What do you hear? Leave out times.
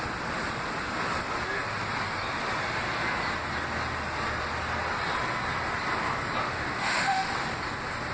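Steady rushing outdoor background noise.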